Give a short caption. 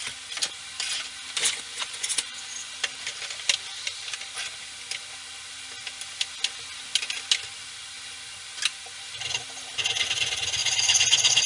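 Scattered light clicks and taps of steel tools and blade parts being handled on a workbench, over a faint steady hum.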